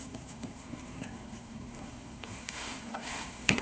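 Small clicks and knocks of hard parts being handled as blanking plugs are pushed into the spare sensor sockets of an AP-7000 water-quality probe, with a quick cluster of louder clicks near the end.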